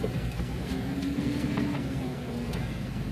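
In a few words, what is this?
jeep engine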